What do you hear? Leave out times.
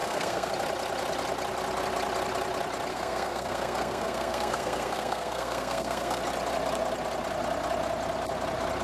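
1966 Peterbilt 351-ST truck's engine idling steadily.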